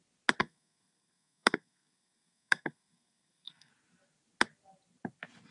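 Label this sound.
clicks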